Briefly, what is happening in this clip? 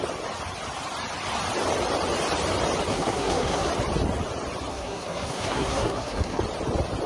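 Hurricane-force wind with driving rain, buffeting the microphone.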